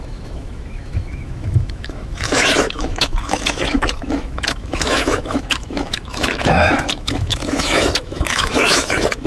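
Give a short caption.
Close-up crunching and chewing of crisp raw plums and pickled vegetables.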